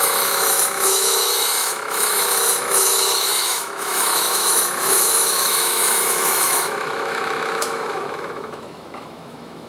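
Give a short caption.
Spindle roughing gouge cutting a wood spindle spinning on a lathe: a continuous scraping, shaving noise over the lathe's steady hum, with brief dips as the tool is moved along the rest.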